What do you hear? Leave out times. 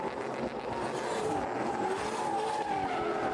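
Pickup trucks doing burnouts and donuts together: engines revving up and down, over continuous tire squeal. The sound is loud and steady throughout.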